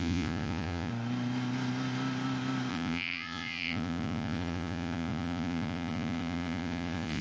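Lifted off-road pickup's engine held at steady high revs as the truck climbs onto a wrecked car, its pitch shifting near the end. A short high whine rises and falls about three and a half seconds in and again at the very end.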